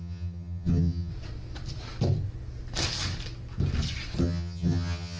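A small starter motor and loose parts being set down on a covered workbench: a handful of dull knocks, the loudest about half a second in, with a brief rustle of plastic wrapping midway, over a steady low hum.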